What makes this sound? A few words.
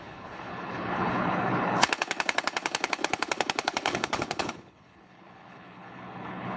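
machine gun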